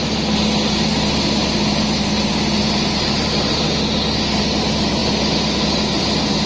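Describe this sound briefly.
Light plane's engine and propeller droning steadily, heard from inside the cabin.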